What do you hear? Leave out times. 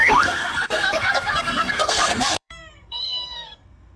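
A kitten meowing over and over.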